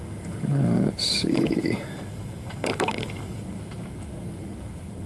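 A mostly quiet room, with a brief low murmur from a man's voice between about a half and one and a half seconds in and a short burst of clicking from the hard plastic 3D print being handled about two and a half seconds in.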